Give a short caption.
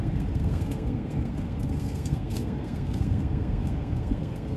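Steady low rumble of a CRH high-speed train running at speed, heard from inside the passenger carriage.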